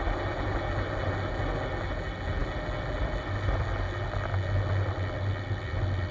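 Steady wind rumble on a bicycle-mounted camera's microphone, mixed with the hiss of road-bike tyres rolling on asphalt.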